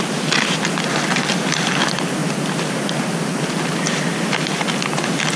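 Scattered soft clicks and crackles over a steady hiss: a pocket knife and a plastic food packet being handled while cream cheese is spread on a wrap.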